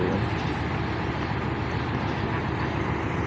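Steady road traffic noise from cars and lorries, a continuous low rumble with no distinct events standing out.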